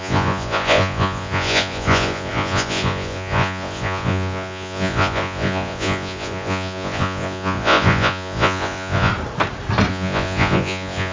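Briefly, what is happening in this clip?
Hand work on a classic Alfa Romeo's dashboard: irregular clicks, taps and knocks of screws, tools and trim as the dash is unscrewed and loosened.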